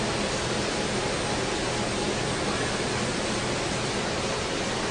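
SmartShop CNC router running: a steady, even hiss with a faint low hum underneath.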